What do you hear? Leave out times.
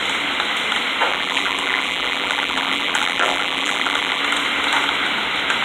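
Steady hiss of heavy rain during a hailstorm, with a few sharp ticks on top.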